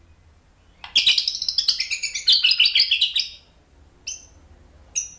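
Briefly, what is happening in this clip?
White-rumped shama (murai batu) singing loud, varied phrases of whistles and chatter with short pauses between them.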